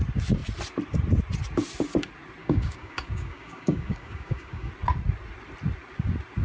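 Handling a cardboard poster tube: a rolled paper poster is pushed in and a metal-rimmed end cap is fitted, giving a string of dull cardboard thuds and taps with a few clicks. There is one short metallic ring about four and a half seconds in.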